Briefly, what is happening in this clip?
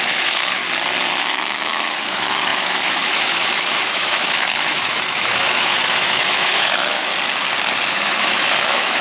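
Several demolition derby cars' engines running and revving hard together, with a few sharp hits along the way.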